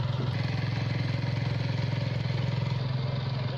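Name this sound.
power weeder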